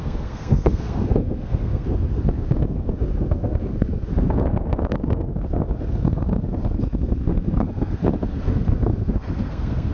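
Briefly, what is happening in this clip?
Wind buffeting the camera's microphone: a heavy, irregular low rumble that rises and falls.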